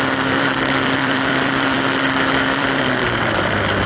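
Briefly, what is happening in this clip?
Snowmobile engine running under way on the trail.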